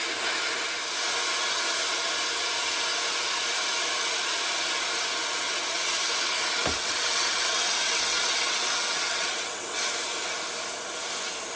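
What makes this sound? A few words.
blowtorch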